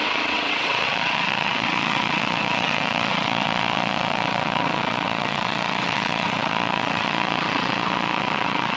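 Mechanical sheep-shearing handpiece running steadily as it cuts through fleece, with the steady hum of the shearing machine that drives it.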